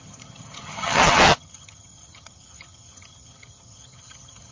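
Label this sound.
noise swell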